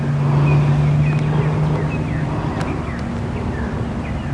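A bass boat's electric trolling motor humming steadily, easing off a little past two seconds in, while birds give short downward-sliding chirps several times.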